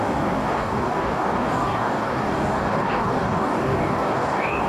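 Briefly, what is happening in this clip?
A steady rushing background noise runs throughout.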